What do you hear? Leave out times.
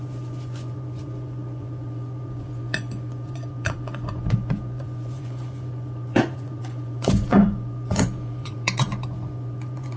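Small hard objects being handled and set down: scattered clicks and knocks.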